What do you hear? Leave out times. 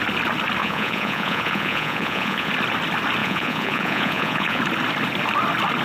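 Pool fountain jets arcing and splashing steadily back into the water, a continuous even sound of falling water.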